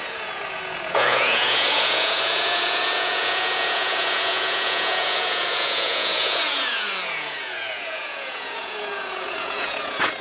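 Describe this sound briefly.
Sliding compound miter saw. Its motor is triggered and winds down.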